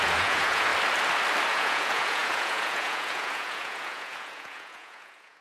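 Audience applauding in a church after a live concert performance, the applause fading out over the last few seconds.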